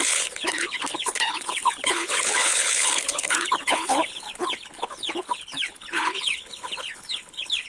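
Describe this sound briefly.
A flock of chickens clucking continuously while pecking at scattered corn.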